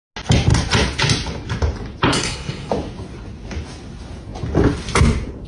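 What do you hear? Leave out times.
Bengal cat pawing at a stainless-steel refrigerator door: a run of taps and knocks.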